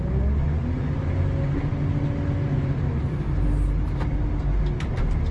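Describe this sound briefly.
Doosan DL250 wheel loader's diesel engine running steadily, heard from inside the cab.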